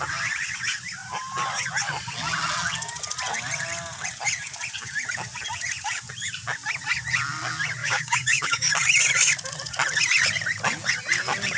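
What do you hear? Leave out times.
A flock of domestic geese honking noisily, many calling over one another.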